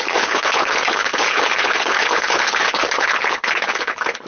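A crowd applauding: dense, steady clapping that thins out and fades near the end.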